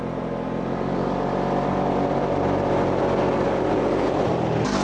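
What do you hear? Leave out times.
UTV engine running as the side-by-side drives along a gravel road and passes close by. The engine is loud and its note shifts as it goes.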